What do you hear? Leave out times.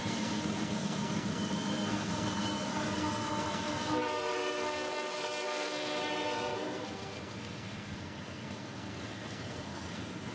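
CSX freight train passing close by.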